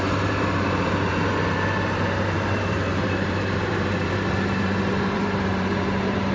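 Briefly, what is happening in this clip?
Dresser motor grader's diesel engine running while it grades.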